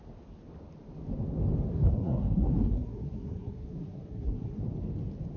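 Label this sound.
rumble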